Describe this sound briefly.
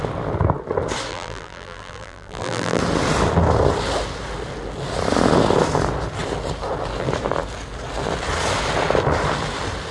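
A soapy sponge squelching as it is squeezed and worked in thick suds of a foamy cleaning solution, with crackling foam.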